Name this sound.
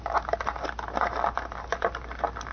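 plastic packaging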